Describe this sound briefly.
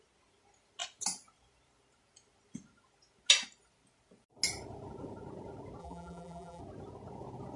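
Metal fork clinking and scraping against a ceramic plate while twirling spaghetti, in short, irregular clinks.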